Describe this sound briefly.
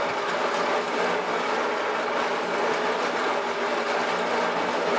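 Steady grinding and rasping of 46-grit silicon carbide slurry between a rotating glass meniscus blank and a metal ring trepanning tool, with a steady hum from the turntable drive underneath. The grit is wearing the metal tool and cutting into the glass at about the same rate.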